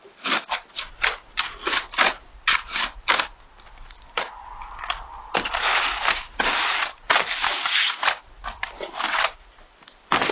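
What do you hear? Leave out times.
Utility knife slicing through an asphalt shingle in irregular rasping strokes, with many sharp clicks and snaps as the blade drags and catches.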